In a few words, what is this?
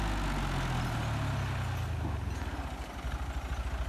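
tractor engine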